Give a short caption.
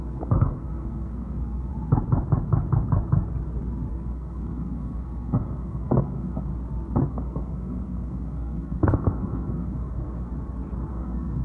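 Aerial fireworks shells bursting.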